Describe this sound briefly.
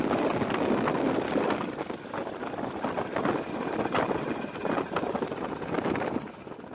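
Wind buffeting the microphone over the rush of a vehicle moving along a road.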